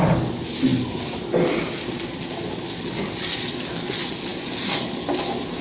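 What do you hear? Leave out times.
Chopped sausage and tomato sizzling in a frying pan while a spatula stirs and scrapes through it, a steady hiss throughout.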